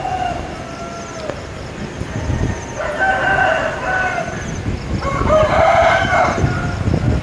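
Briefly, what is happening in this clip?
Rooster crowing repeatedly.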